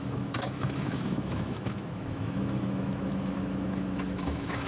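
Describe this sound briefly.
Car running, heard from inside the cabin.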